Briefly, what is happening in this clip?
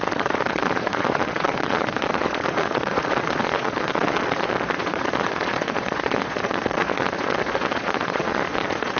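Heavy downpour, rain pouring steadily onto the ground and surfaces.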